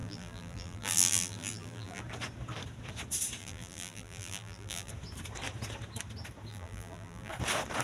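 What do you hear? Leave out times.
Outdoor rural ambience with birds.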